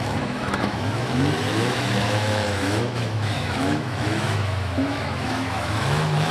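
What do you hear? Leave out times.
Several six-cylinder demolition derby cars' engines revving hard and unevenly, their pitch rising and falling again and again as they push against each other in the dirt.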